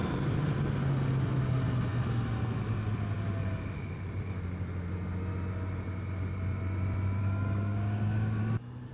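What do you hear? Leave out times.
Yamaha FJR1300's inline-four engine under way on a winding road.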